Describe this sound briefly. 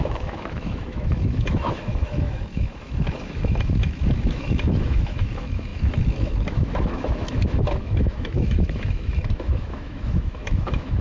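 Hardtail mountain bike ridden over a rough dirt trail: tyres rumbling and the bike rattling and knocking over bumps, with wind buffeting the action-camera microphone.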